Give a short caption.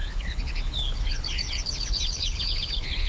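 Several birds singing, with many overlapping chirps and rapid trills, over a steady low rumble.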